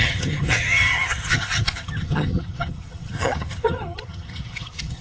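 Short wordless voice sounds that waver in pitch, over a steady low rumble.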